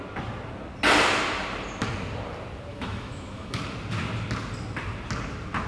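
Basketball bounced on a hardwood gym floor: one loud bang about half a second in, then a run of dribbles at roughly two a second, echoing in the large hall.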